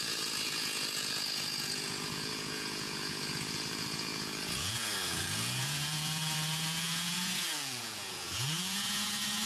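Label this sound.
chainsaw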